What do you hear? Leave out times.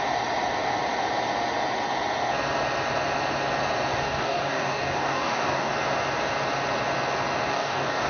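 Handheld hot-air tool blowing steadily, a continuous airy whir with a steady hum in it, heating a colored-pencil layer on canvas so it can be blended.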